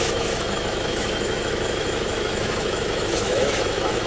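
Vehicle engine idling steadily, with a faint crinkle of plastic bags being handled now and then.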